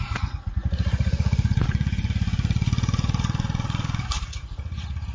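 A small engine running with a rapid, even pulsing, which drops off about four seconds in. A single sharp knock about one and a half seconds in.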